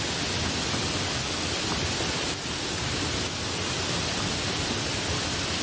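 Heavy rain pouring steadily on trees and broad banana leaves, an even hiss with no thunder.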